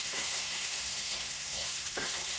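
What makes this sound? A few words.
frying vegetables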